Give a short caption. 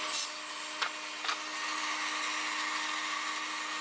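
Thickness planer running steadily as a wooden plank is fed through it, a hum with a rough hiss of cutting.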